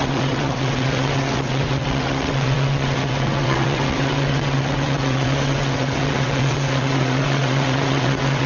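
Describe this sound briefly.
Steady hum and rumble of forging-shop machinery: a low, even drone with broad noise over it and no distinct hammer or press strikes standing out.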